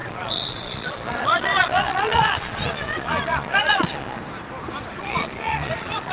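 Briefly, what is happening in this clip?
Football players shouting and calling to each other on the pitch, a string of short loud calls.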